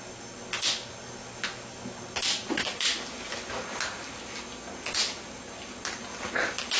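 Sharp snapping clicks, about fifteen at uneven intervals, some in quick clusters about two seconds in and again a little past six seconds in.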